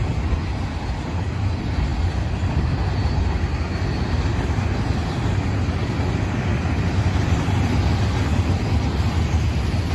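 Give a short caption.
Freight cars of a BNSF manifest train rolling past on the rails: a loud, steady rumble and clatter of steel wheels, with some high wheel squeal.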